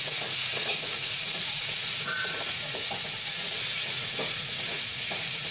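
Cauliflower and broccoli florets sizzling in oil in a karahi, stirred with a spatula that scrapes against the pan with short strokes over a steady hiss.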